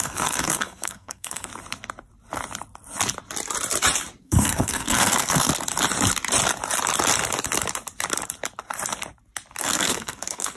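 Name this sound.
plastic bag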